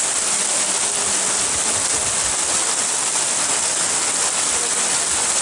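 Heavy rain pouring down on bare ground and scrub, a dense, steady hiss that cuts off suddenly near the end.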